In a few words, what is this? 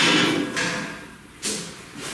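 metal equipment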